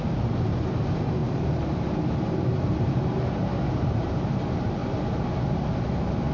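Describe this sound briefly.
Interior cabin noise of a Gillig Advantage hybrid transit bus under way: steady drivetrain hum and road noise, with the air conditioning running.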